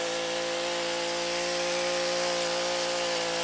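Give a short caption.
Gas-powered pole hedge trimmer running at a steady high speed while its blades cut through hedge tops. The pitch stays steady, and the level swells gently a few times as the cutter bar works through the foliage.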